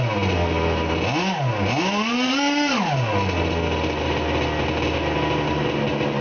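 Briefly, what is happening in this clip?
K&B 72 glow engine running in a Byro-Jet ducted fan unit.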